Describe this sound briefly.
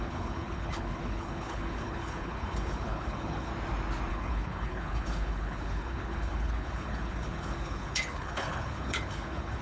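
A steady low engine hum running evenly.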